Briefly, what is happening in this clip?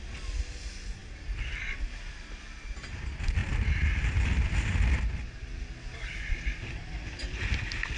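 Wind buffeting the microphone and rough seas washing against a crab boat's side, with the boat running underneath.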